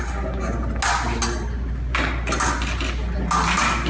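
Épée blades clashing and scraping during a bout: a sharp metallic clink about a second in, then several irregular clinks and scrapes in the second half.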